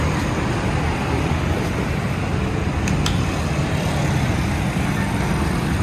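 Steady road traffic noise: a dense, continuous rumble of passing vehicles.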